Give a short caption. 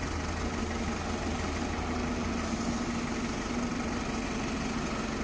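Diesel engines of a Hyundai crawler excavator and a farm tractor running steadily at a low, idling pace.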